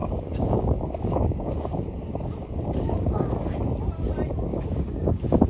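Wind buffeting the microphone on an open lake shore, a fluctuating low rumble.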